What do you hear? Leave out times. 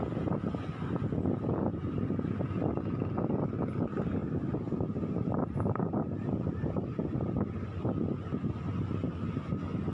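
Diesel passenger train pulling away and gathering speed.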